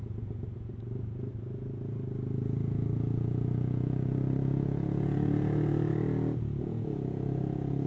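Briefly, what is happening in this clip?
Yamaha R15 V3's 155 cc single-cylinder engine running through an aftermarket racing exhaust while riding. Its pitch sags.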